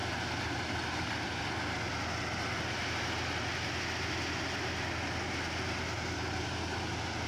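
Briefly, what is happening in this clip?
A Mahindra 265 DI tractor's three-cylinder diesel engine driving a thresher through its PTO, the thresher drum running steadily and loudly as crop bundles are fed in. The noise is even throughout, with a deep engine drone under the rushing and clattering of the machine.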